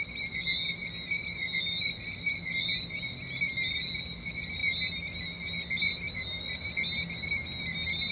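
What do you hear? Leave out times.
Dense chorus of tree frogs, many overlapping high chirping calls at two steady pitches, without a pause.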